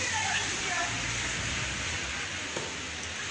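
Steady outdoor hiss of wet snow falling on a street, with a low wind rumble on the microphone and faint voices early on.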